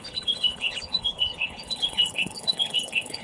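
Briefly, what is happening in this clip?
Chiming wedgebill singing: a phrase of short, clear notes stepping down in pitch, repeated over and over without pause.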